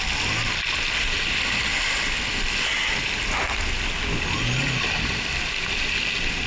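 Yamaha jet ski's engine running at low speed, with a steady rumble and the noise of water along the hull.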